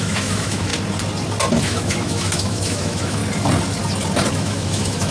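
Scattered clicks and knocks of a knife and hands handling raw fish fillets on a plastic cutting board, the loudest near the end, over a steady low hum.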